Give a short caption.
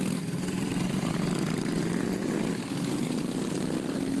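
A procession of motorcycles, sport bikes and cruisers, riding past one after another, their engines overlapping and revving up and down as they pull away.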